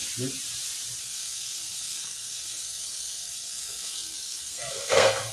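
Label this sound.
gas stove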